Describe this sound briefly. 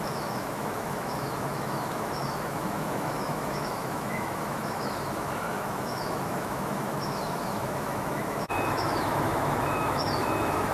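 Steady outdoor background of distant traffic rumble.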